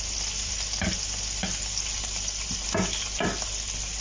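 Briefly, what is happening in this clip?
Prawns and chopped garlic sizzling steadily in oil in a frying pan, with irregular taps and scrapes of a wooden spatula turning them.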